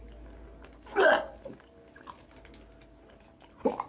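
A man gags once, a short loud retching grunt of disgust about a second in, over faint wet mouth clicks as he spits out a mouthful of sprouts. A brief vocal sound comes just before the end.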